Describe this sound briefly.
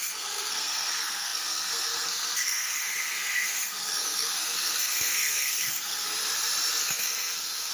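Angle grinder cutting through a thick insulated power cable, running with a high whine that drops and climbs back several times as the disc bites.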